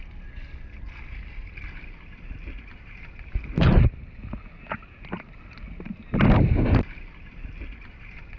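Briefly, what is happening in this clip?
Swimming-pool water lapping and sloshing against a camera sitting at the waterline.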